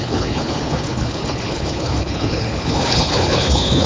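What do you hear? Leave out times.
A tram passes with a steady rumble of wheels on rail.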